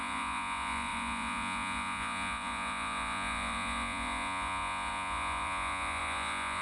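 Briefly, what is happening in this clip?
Ducati Panigale V4's V4 engine running hard at high revs, its pitch climbing and dropping several times as the bike accelerates and slows. A steady low rumble, likely wind, runs underneath.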